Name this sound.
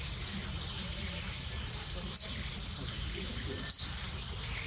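bird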